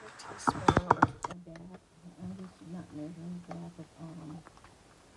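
Metal fork stirring and scraping a gritty brown-sugar and margarine cookie mixture in a bowl, with a quick run of crunchy scrapes about half a second in and softer strokes after. The crunchy sound means the mixture is still dry and grainy, not yet creamed smooth. A faint low humming sound comes and goes through the middle.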